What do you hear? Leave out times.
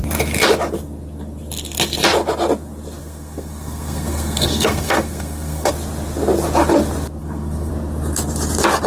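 Kitchen knife slicing a green bell pepper into strips on a cutting board: a series of sharp knocks as the blade hits the board, spaced irregularly, about ten in all.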